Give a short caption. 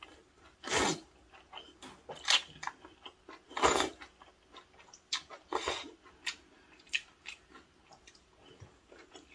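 Eating sounds.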